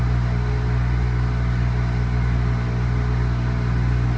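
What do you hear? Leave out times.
General Electric front-loading washing machine turning its drum with a light load of three towels, a steady low hum from the motor and drum.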